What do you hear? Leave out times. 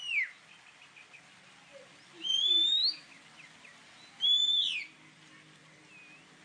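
Oriental magpie-robin singing.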